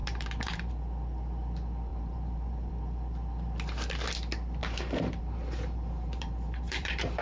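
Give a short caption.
Plastic spatulas scraping and tapping on the chilled metal plate of a cold-plate (rolled) ice cream maker, in irregular strokes as a frozen layer is scraped up.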